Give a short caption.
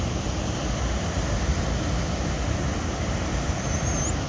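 Steady wind buffeting the microphone over the sound of sea surf, an even rushing noise heaviest in the low end.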